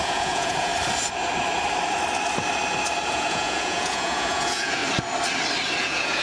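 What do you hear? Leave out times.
Upholstery extraction vacuum running steadily as its wand is drawn across a fabric car seat, with a rushing suction noise and some scraping of the tool on the cloth.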